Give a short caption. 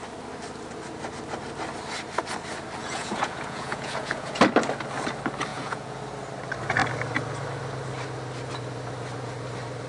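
Tools and a rag being handled on a wooden workbench: scattered clicks, knocks and rubbing.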